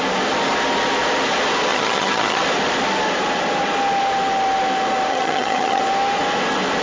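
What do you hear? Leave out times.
A 1-horsepower centrifugal blower motor (8 amp, 1000 W) running through a router speed controller, a steady rush of air with a motor whine that rises and falls as the speed knob is turned.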